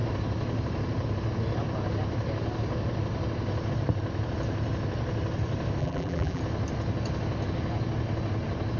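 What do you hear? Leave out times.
A 2009 NABI 416.15 transit bus's Caterpillar C13 ACERT diesel engine running steadily with a constant low drone, heard from inside the cabin near the rear.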